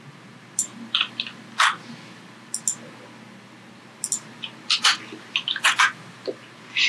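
Computer mouse and keyboard clicks: irregular single taps and quick pairs, the loudest about one and a half seconds in, with a quick run of keystrokes near the end.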